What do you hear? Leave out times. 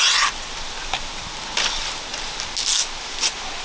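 Hands working a wet food mixture.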